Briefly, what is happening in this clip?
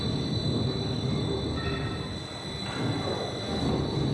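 Cross-compound mill steam engine running, its large flywheel and spur gearing turning with a steady mechanical rumble that swells and fades in a regular rhythm. A faint steady high whine runs under it.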